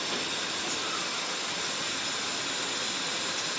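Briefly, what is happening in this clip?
Lanson high-speed IML hydraulic injection moulding machine running through its cycles: a steady mechanical noise with a few short, sharp hisses.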